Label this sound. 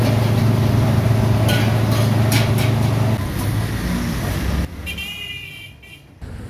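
motor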